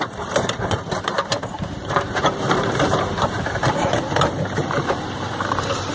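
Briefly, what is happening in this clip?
Hands working among rubber hoses and clutch hydraulic pipework in a car's engine bay: irregular clicks, taps and rustling as parts are pulled and handled.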